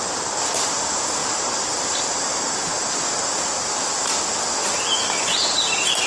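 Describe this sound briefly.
Woodland ambience: a steady high insect hum.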